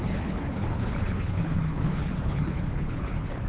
台北市中山區桓安里 - Walking across the different streets
Walking across the different streets, Footsteps, Traffic Sound, Motorcycle Sound, Pedestrians, Construction site sounds, Binaural recordings, Zoom H4n+ Soundman OKM II